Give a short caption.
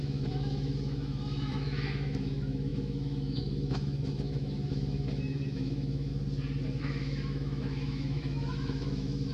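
A steady low motor hum, with faint short chirps and squeaks scattered above it.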